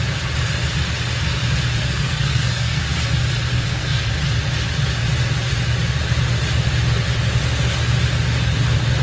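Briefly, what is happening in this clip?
Harvest machinery running steadily across a corn field: a low, even engine drone while a grain cart unloads corn into a truck.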